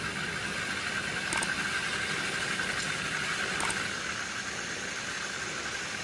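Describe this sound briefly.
Electric handheld diamond core drill running steadily as its core bit cuts a hole into a concrete floor, cooled with water: a steady, high motor whine over continuous grinding.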